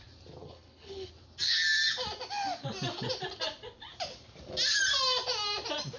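A toddler laughing in two loud bouts, the second a quick rippling run of laughs.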